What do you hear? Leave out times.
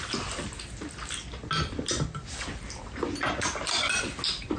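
Spoons and chopsticks clicking and scraping against ceramic bowls in scattered short sounds, with wet slurping of curry.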